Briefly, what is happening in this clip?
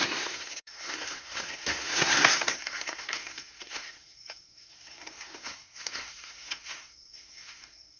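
Banana leaves and undergrowth rustling and crackling as a cut bunch of green bananas is handled and carried through the plants.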